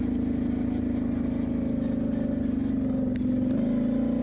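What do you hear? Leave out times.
Sport quad's engine running while riding at a steady pace.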